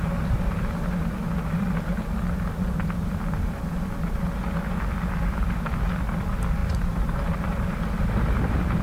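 A bicycle rolling steadily along a wet crushed-limestone trail: tyre and riding noise over a steady low rumble.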